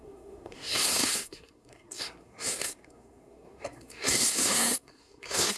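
Dressed noodles being lifted and tossed with chopsticks in an earthenware bowl: wet, squelching bursts, about six of them, the longest just after the middle.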